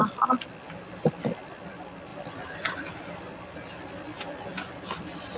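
A short 'uh' from a voice, then mostly quiet with a few faint, scattered taps and rustles of paper and thread being handled as a book signature is hand-sewn.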